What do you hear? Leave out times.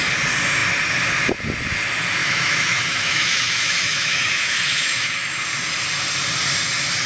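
Cessna 550 Citation Bravo's twin Pratt & Whitney Canada PW530A turbofans running at taxi power as the jet rolls slowly: a loud, steady high whine over a hiss.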